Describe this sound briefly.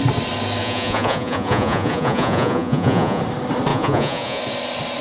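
Firewood processor running: split wood knocking and clattering through the splitting wedge and along the conveyor over a steady machine hum.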